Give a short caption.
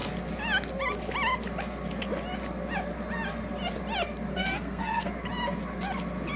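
Pekingese puppies whimpering and yipping.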